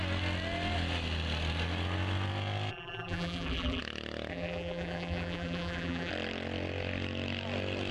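Citroën 2CV air-cooled flat-twin engines running hard as the cars launch off a drag-race start. About three seconds in, a car passes close by with a sharp drop in pitch, and the engine note then carries on as the cars head down the track.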